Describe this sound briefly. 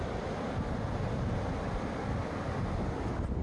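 Wind buffeting the microphone over the steady wash of surf breaking on the shore.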